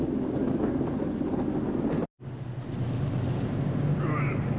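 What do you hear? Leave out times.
Produce being moved on a hand truck across a concrete floor: rattling, knocks and rustling of handling.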